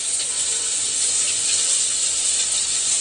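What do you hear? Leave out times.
Sliced onions sizzling steadily in hot oil in an aluminium pressure cooker.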